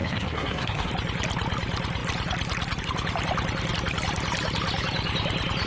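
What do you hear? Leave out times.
A stream of water pouring from a miniature belt-driven pump's pipe into a small plastic tub. Beneath it runs a steady, rapid chugging from the model diesel engine driving the pump.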